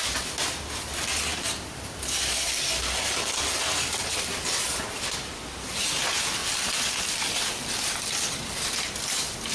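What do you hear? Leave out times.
Crumpled paper crinkling and rustling in irregular bursts as a Holland Lop rabbit noses and pushes it about.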